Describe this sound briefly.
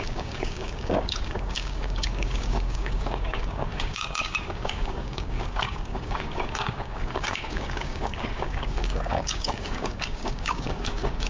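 Close-up eating of sea snails: chewing the meat, with many small clicks, and shells knocking as they are handled.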